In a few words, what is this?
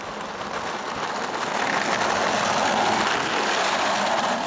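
go-kart wheels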